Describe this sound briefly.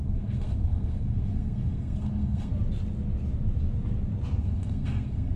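Large chef's knife cutting through a head of cabbage, with a few short cutting and knocking sounds against the cutting board.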